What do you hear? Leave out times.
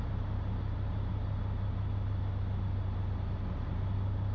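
Sterling L7500 vacuum truck's Caterpillar diesel engine running steadily, an even deep hum.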